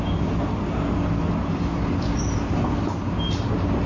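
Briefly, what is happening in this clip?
Interior of an MTR East Rail Line MLR (Metro-Cammell) electric multiple unit running, heard beside the doors: a steady rumble of the train on the track with a constant low hum.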